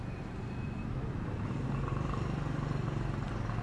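Road traffic: a motor vehicle engine running steadily, a little louder in the second half.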